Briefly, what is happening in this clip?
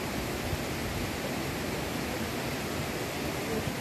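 Molochny waterfall's falling water: a steady, even rush with no breaks.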